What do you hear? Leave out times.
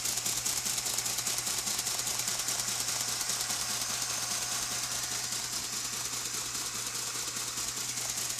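Plastic K'nex model inline four-cylinder DOHC engine spun by an electric drill: a fast, continuous clatter of its valves and cams over the drill's steady whir, sounding like a car engine just started up cold.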